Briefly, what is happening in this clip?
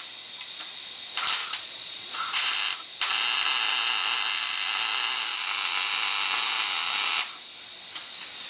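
Wire-feed welder arcing on steel while a patch is welded onto a car's front shock mount. Three short bursts of crackling hiss.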